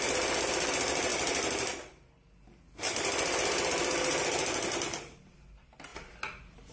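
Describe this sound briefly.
Usha Stitch Queen electric sewing machine stitching a picot edge, running in short spells.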